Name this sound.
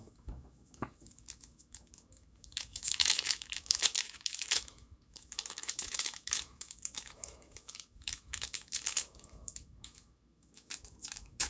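card pack wrapper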